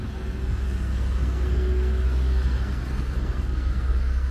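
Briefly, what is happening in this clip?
Steady low rumble of motor vehicle engines, easing briefly a couple of times and building back up.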